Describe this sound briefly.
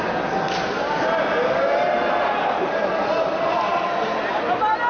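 Indistinct voices of spectators and coaches calling out and chattering in a sports hall during a jiu-jitsu match.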